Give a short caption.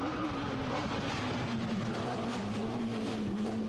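A BMW E30 M3 Group A rally car's S14 2.3-litre four-cylinder engine, loud at racing revs.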